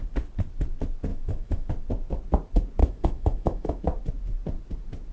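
Fingertips of both hands tapping all over the scalp in a self head-massage: a quick, even run of faint, light taps, several a second.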